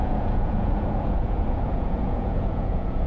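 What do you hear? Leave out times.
Mitsubishi IGBT VVVF inverter and traction motors of a JR East E231-800 series electric train, heard inside a motor car over the rumble of wheels on rail.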